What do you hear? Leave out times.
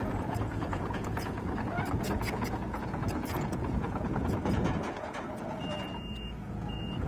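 Heavy diesel earthmoving machinery running steadily.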